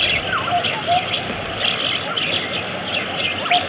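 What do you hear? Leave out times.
Wild bush ambience: many small birds chirping and calling over a steady background hiss.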